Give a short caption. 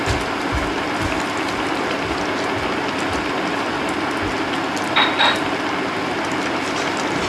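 Steady hum and hiss from a pot of stew simmering on an induction hob.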